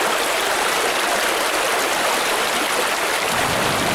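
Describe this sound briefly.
Shallow mountain stream running over rocks.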